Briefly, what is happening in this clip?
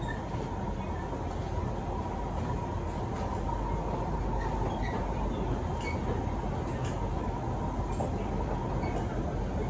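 SMRT Siemens C651 metro train running at speed, heard from inside the passenger car: a steady rumble of wheels on rail and the train's running gear.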